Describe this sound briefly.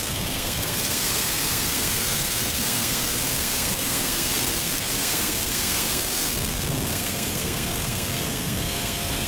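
Loud, steady rushing hiss of air and electric-motor noise from a Mini Skywalker FPV foam plane in flight, picked up by its onboard camera, with a faint steady whine underneath.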